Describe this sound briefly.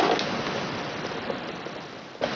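Small sharp clicks and taps of a screwdriver working screws out of a plastic device case.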